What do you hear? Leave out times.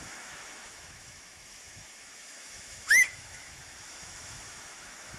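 Small waves breaking steadily on a sand beach, a constant surf hiss.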